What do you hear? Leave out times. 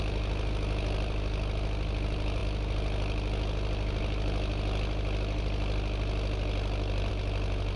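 John Deere 6230 tractor's four-cylinder diesel engine running steadily at low speed as the tractor drives slowly, heard from outside the cab.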